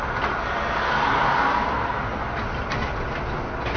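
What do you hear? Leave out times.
Solaris Urbino 18 articulated city bus running steadily.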